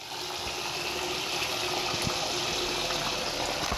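Steady rush of running water, with a sharp knock just before the end.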